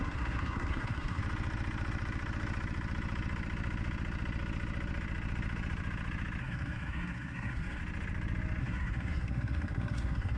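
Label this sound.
engine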